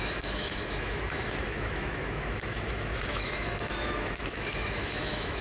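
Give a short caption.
Thin plastic packaging of cotton-bud packs being handled by hand: scattered sharp crinkles and clicks over a steady low background hum.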